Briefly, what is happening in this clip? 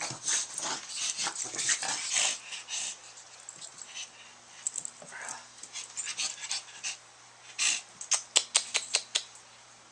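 A small puppy and a ferret playing tug-of-war over a leash: scuffling and rustling on the rug with the puppy's play noises.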